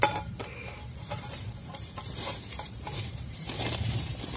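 Camping gear being handled by hand: a few light clicks and knocks in the first second or so, then soft rustling and small ticks.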